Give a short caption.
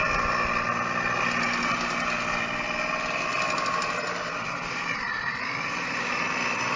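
Radio-controlled model Chieftain tank driving, with a steady engine note.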